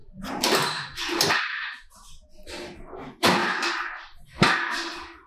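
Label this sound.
borescope cable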